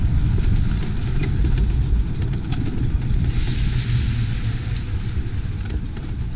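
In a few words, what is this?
vehicle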